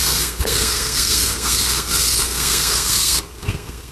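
A hand rubbing back and forth across the unbuffed finish of a refinished wooden tabletop, making a faint hiss in about four strokes, with a small click early on. The hiss comes from the slight grittiness of the unbuffed finish, which still holds dust nibs and overspray.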